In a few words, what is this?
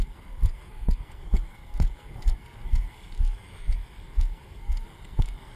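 footsteps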